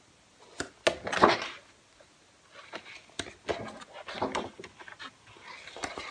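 Pages of embossed, glittered scrapbook paper being turned one after another in a paper pad: a series of brief paper swishes and rustles, about five of them, with short pauses between.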